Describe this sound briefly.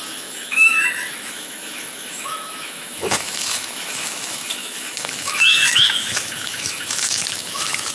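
Forest ambience: a steady high insect hiss with short, repeated whistled bird notes and a few higher chirps.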